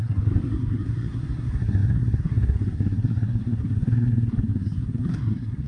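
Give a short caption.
ATV engine running close by at low, fairly steady revs.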